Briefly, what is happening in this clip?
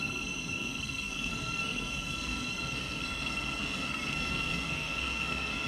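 Class 717 electric multiple unit pulling out of the station, its electric traction equipment giving a steady whine of several high tones over a low rumble.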